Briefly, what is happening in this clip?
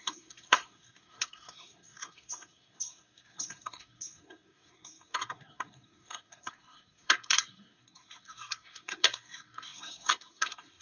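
Irregular clicks and knocks of hard plastic parts and a metal screwdriver as an old cassette radio's casing and circuit boards are handled and pried at.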